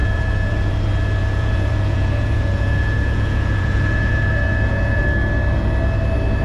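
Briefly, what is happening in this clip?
Helicopter in flight heard from inside the cabin: a steady, loud low drone of rotor and engine with a thin, steady high whine on top.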